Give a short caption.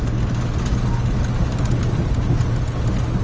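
Steady low rumble of a passenger train running, heard from inside the coach.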